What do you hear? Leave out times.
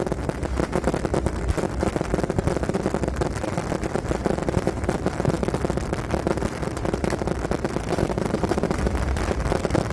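Beehive rockets and fireworks going off in a dense, unbroken crackle of pops, with no break for the whole stretch.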